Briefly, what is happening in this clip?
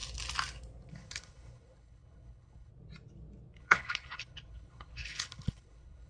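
Slime being squished and stretched by hand, giving irregular sticky crackles and pops.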